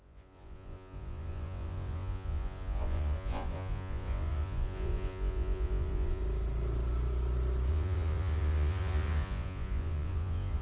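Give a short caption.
Motorbike engine running while riding along a road, over steady road noise.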